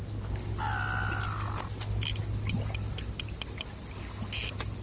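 Spinning reel being wound in, giving light, irregular clicking from about two seconds in. About a second in, a single drawn-out animal call that falls slightly in pitch.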